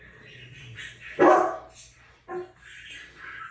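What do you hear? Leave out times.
Dogs barking on a TV.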